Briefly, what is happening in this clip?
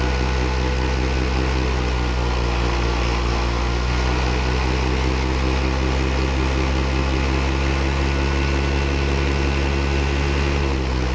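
Paramotor engine and propeller running behind the pilot in flight, with wind rush on the microphone.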